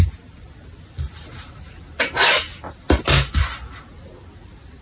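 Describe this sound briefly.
Paper planner pages and stickers being handled on a wooden desk.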